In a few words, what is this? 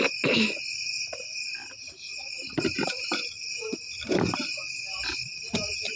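stirring stick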